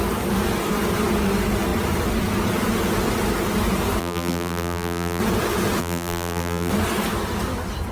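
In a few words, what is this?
bees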